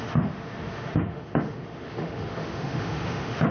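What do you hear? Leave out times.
Aerial fireworks display.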